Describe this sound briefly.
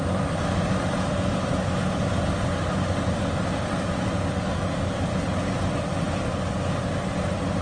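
Small rice combine harvester running steadily under load as it harvests, its engine and machinery making an even drone that slowly grows a little fainter as the machine moves away.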